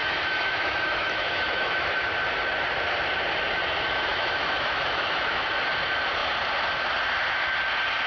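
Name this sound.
jet engine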